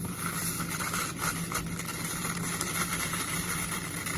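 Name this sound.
pouring mix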